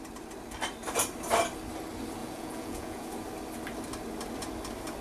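A metal ladle clinks lightly against a stainless-steel cooking pot about three times, about half a second in, over a faint steady hum.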